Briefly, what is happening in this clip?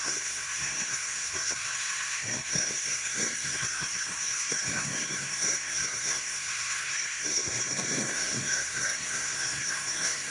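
Electric angle grinder running at full speed with a steady whine, grinding down the upper face of a sewing machine's reverse-feed cam so that the reverse stitch becomes as long as the forward one; rough scraping comes and goes as the metal is pressed to the disc.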